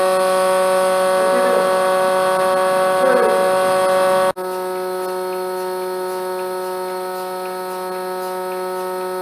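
Electric vacuum pump of a portable bucket milking machine running with a steady whining hum. It breaks off for an instant about halfway through, then carries on a little quieter, with faint regular ticking.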